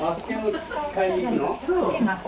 Japonia, Tōkyō-to, Taitō-ku, Asakusa, サニー - sunny cafe
inside a small cafe in Asakusa. most of the interior are clocks ticking constantly. owner talking to local customers. customers reading newspapers and talking. tv show and commercials above. (roland r-07)